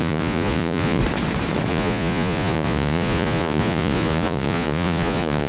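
Heavy rain falling steadily, with many sharp, close drop hits through the steady hiss.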